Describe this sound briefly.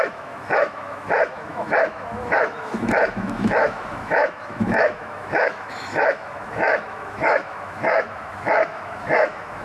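Belgian Malinois barking steadily at a helper in a blind: the hold-and-bark of IPO protection work, where the dog keeps the cornered helper in place by barking.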